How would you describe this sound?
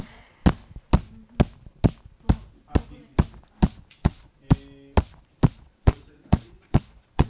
Sound effects > Human sounds and actions
I use my notebook and rub my fist onto it but I used the back instead the front
notebook, sounddesign